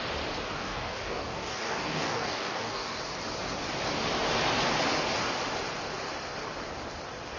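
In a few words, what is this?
sea waves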